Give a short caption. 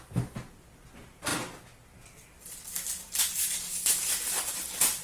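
Hands opening a box of Upper Deck hockey cards and tearing into its packs: crinkling foil wrappers, rustling cardboard and many small clicks and taps of cards being handled.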